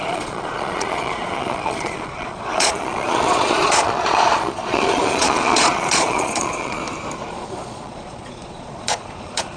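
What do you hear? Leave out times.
1/8-scale electric RC car with a Castle Sidewinder 2200 kV brushless system running on a gravel driveway: its tyres churn gravel in several swells as it passes near and moves off again, with many sharp clicks scattered through.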